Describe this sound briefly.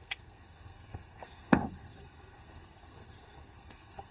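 Steady high-pitched insect drone with small birds giving short, high chirps again and again.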